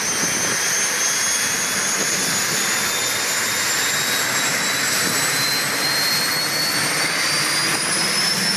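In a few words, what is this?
jet engine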